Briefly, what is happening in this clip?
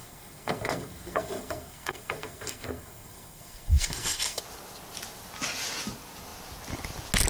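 Handling noise of acrylic panels and a cardboard box: scattered knocks, taps and rustles as the panels are lifted out and set down.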